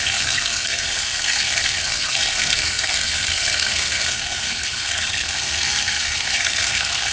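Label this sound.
hose water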